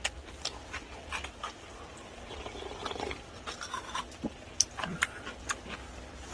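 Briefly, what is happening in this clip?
Close-up chewing of a hot, broth-soaked fish cake: many short, wet mouth clicks and smacks.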